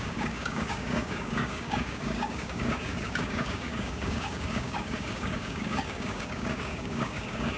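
American Bully panting as it walks on a running treadmill, a low pulsing breath a few times a second, with light ticks of paws on the belt.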